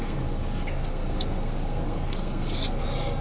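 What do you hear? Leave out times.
Steady low hum of a car idling, heard inside the cabin, with a faint steady whine above it and a few faint mouth sounds from chewing.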